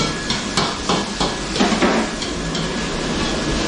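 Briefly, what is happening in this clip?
Kitchen clatter.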